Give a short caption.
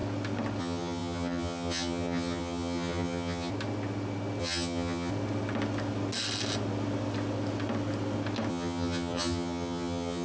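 Steady electrical hum with a few sharp, light clicks scattered through it.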